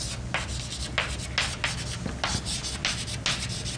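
Chalk writing on a blackboard: a faint run of short taps and scrapes as letters are drawn, about two or three strokes a second at an uneven pace.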